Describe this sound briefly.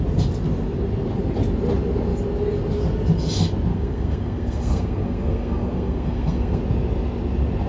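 Passenger train running, heard from inside the carriage: a steady low rumble with a few faint clicks from the rails.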